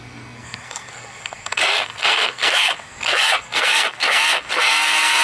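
Cordless drill boring a screw hole through a hardwood transition strip. It starts in a series of short trigger pulses, the motor whine rising and falling with each, then runs steadily near the end.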